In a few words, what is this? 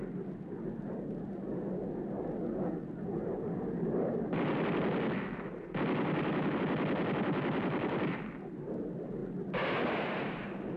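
machine gun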